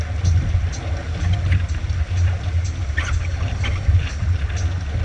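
Sailboat hull driving through waves at speed: rushing water and spray splashing along the side, over a steady low rumble.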